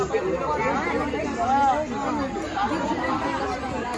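Chatter of a group of people talking over one another.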